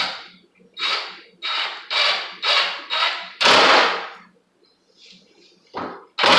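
Cordless impact driver driving a screw into plywood in a series of short trigger bursts, about six brief ones, then the loudest about three and a half seconds in and another strong one near the end as the screw is driven home.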